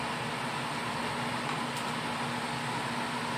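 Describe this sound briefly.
Steady droning kitchen noise with a constant hum, and a few sharp metallic clicks of steel tongs against the stockpot as boiled prawns are lifted out.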